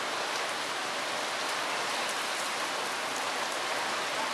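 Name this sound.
thunderstorm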